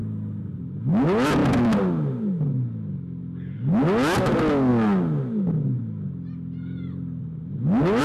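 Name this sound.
car engine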